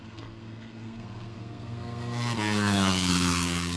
Silverstone, UK - british motorcycle grand prix 2016 ... moto three ...
moto three free practice two ... Maggotts ... Silverstone ... open lavaliers on T bar strapped to a sandwich box on a collapsible chair ... windy grey afternoon ...